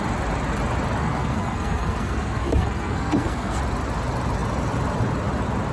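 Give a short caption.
Steady background hum and hiss.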